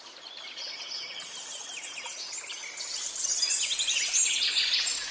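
Several songbirds chirping and trilling together, many calls overlapping, fading in just after the start and growing louder.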